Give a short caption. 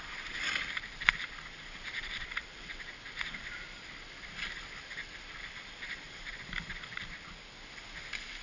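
Snowboard riding through deep powder snow.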